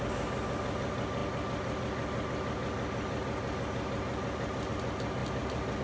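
Steady drone of diesel machinery running in an engine room, an even, unchanging hum with several fixed tones. A few faint high ticks come about four and a half seconds in.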